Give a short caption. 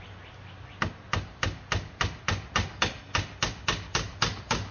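Hammer driving nails into wooden fence boards.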